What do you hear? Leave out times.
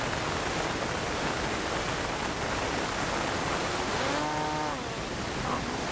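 Brushless electric motor and propeller of a TBS Caipirinha flying wing, heard from its onboard camera over loud wind rush.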